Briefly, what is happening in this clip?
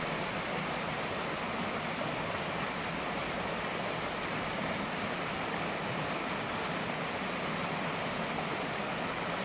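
Small shallow stream pouring over a low cascade of rocks: a steady, even rush and splash of water.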